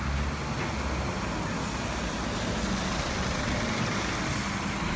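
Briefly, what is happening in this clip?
Road traffic passing on a wet road.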